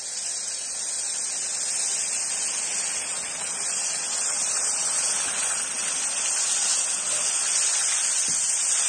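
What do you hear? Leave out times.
Red-hot forged iron rod quenched in a stone water trough, sizzling with a steady hiss as the water flashes to steam.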